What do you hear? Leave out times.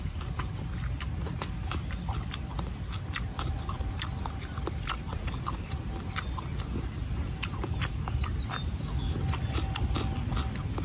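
A person chewing food close to the microphone.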